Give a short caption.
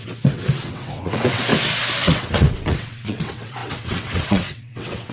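Large cardboard shipping box being handled and its flaps folded open: cardboard rubbing and scraping, with a few light knocks.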